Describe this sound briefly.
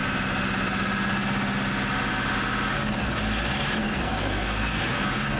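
A Mazda BT-50's 2.5-litre four-cylinder turbo-diesel engine running steadily at a raised speed of about 2000 rpm.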